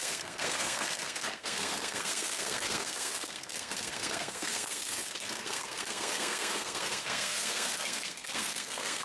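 Clear plastic bag crinkling and rustling loudly as it is handled, a dense crackling that keeps going with small swells.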